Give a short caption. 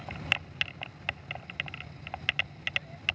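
Pontoon boat under way: a rapid, irregular patter of sharp slaps and ticks over a low steady rumble.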